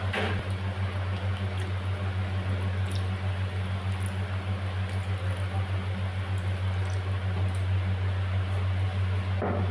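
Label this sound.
spatula on pan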